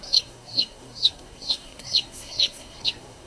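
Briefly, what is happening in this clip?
A domestic chicken chick peeping.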